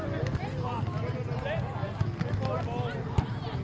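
Background chatter of several people's voices outdoors, with one sharp smack about three and a half seconds in, the sound of a hand striking a volleyball during play.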